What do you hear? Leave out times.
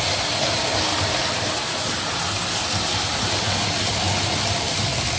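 N-gauge model trains, among them a Shinkansen set on the elevated viaduct, running on the layout's track: a steady rushing hiss of wheels and motors that swells and fades in loudness several times.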